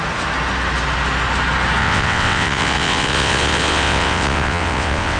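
Truck passing on a highway, its noise swelling to a peak about two and a half seconds in and then easing off.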